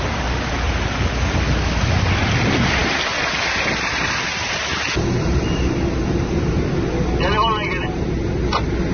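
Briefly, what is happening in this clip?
Floodwater rushing and churning across a street, a loud, steady rush of water.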